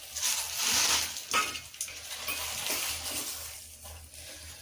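Washed spinach leaves being dropped and pushed into a steel pot of boiling water: wet leaves rustling with a hiss, loudest about a second in, and one sharp tap shortly after.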